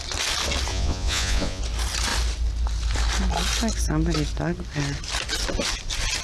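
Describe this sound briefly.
Footsteps crunching through dry leaves and twigs on a forest floor, a stream of irregular crackles, over a steady low rumble on the microphone. A few brief murmurs of a voice come in now and then.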